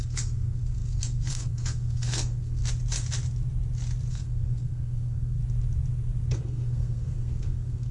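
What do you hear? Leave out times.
A 3x3 speedcube being turned fast by hand: clattering runs of quick plastic clicks from the layers snapping round.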